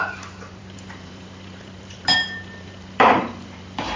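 Clinks and knocks of chopsticks and tableware during a meal: a light click at the start, a ringing clink about two seconds in, and a louder knock about three seconds in.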